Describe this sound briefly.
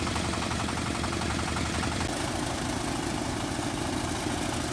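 An engine running steadily.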